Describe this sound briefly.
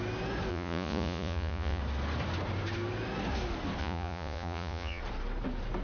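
Autocar garbage truck's engine revving up repeatedly as the truck pulls away and dropping back as it slows, its pitch climbing in steps through the gear changes, with occasional hisses from the air brakes.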